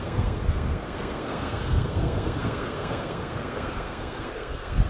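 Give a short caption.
Wind gusting against the microphone over the steady wash of sea waves.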